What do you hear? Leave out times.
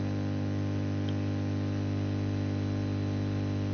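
Steady low electrical hum with faint hiss.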